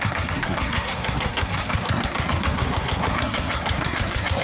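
Small single-cylinder diesel engine of a farm dump truck running with a rapid, even chugging knock, about seven beats a second.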